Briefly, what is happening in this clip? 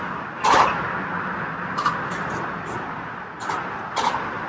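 Water lapping and wind around a small boat, with a few sharp knocks or splashes.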